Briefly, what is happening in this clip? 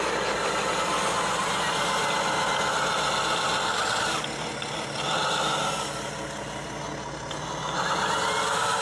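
Radio-controlled scale semi-truck driving under a heavy lumber load, its motor running in surges, the pitch rising and falling as it pulls.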